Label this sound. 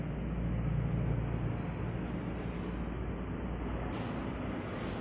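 background noise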